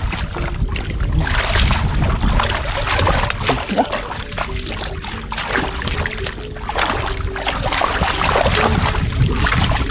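Hands splashing and sloshing through shallow muddy paddy water while groping for catfish, with many irregular splashes.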